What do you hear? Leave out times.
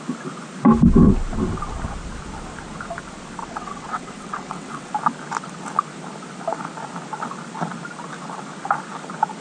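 Underwater sound through a camera housing: scattered small clicks and ticks.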